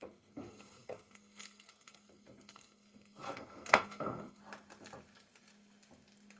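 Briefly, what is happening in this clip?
A metal utensil scraping and knocking against a frying pan on the stove in irregular strokes.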